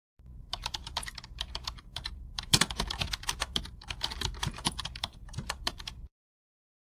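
Typing on a computer keyboard: a quick, irregular run of key clicks that cuts off suddenly near the end.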